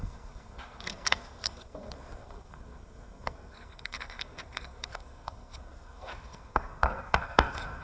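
Steel screwdriver blades scraping and clicking against the piston rings and studs as the power hammer ram's rings are squeezed into the cylinder. Scattered light metal ticks, with a few sharper, louder clicks near the end.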